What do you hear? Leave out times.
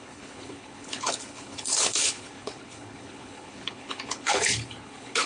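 Button mushrooms tipped from a plastic punnet into a steel bowl of water and washed by hand: a few short, scattered splashes and knocks.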